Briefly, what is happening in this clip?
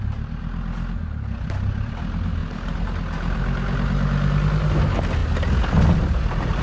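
Land Rover Series 1 with a swapped-in Td5 five-cylinder turbodiesel, driving over rough off-road ground with a low engine note and many short clicks.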